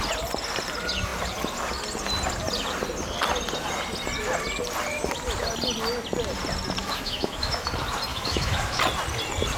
Walking through the public park
Metal railing and park life.
Registred with SONY IC RECORDER ICD-PX440
Italy, 26 May 2018, 15:05